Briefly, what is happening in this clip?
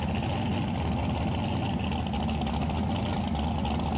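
Drag-race car engines at full volume. One engine is held steady at high revs.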